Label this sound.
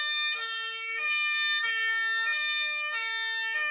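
siren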